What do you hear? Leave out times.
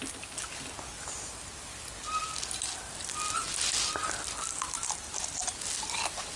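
Fresh strawberries being bitten and chewed close to the microphone.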